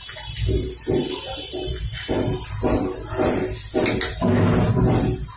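Hot oil sizzling and bubbling around black-eyed pea vadas deep-frying in a pan, with a crackle that keeps rising and falling and a louder surge of sizzling about four seconds in.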